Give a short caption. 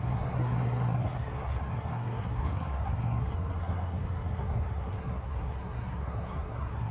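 Massed chatter of a large flock of blackbirds, an even, dense din with no single call standing out, over a steady low rumble.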